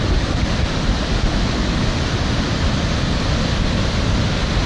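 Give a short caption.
The Great Falls of the Passaic River at Paterson: a steady, loud rush of water pouring over the rock ledge, heard close from the overlook.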